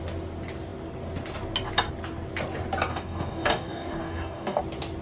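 Scattered light clicks and taps of a spoon or utensil against a bowl while raw chicken is being marinated with yogurt, over a faint steady low hum.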